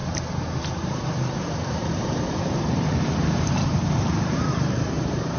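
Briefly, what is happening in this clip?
Steady outdoor background rumble, like distant road traffic, with a few brief sharp clicks scattered through it.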